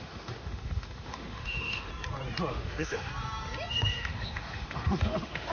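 Beach volleyball players shouting and calling to each other during a rally, with a few sharp slaps of hands striking the ball.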